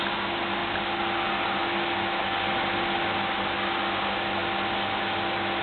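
RFT Smaragd reel-to-reel tape recorder playing a blank stretch of tape: steady tape hiss with a low hum.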